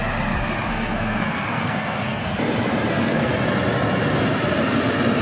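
Steady rushing and humming of aircraft on an airport apron, with the low hum growing a little louder about halfway through.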